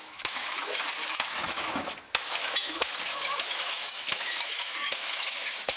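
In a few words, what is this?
hammer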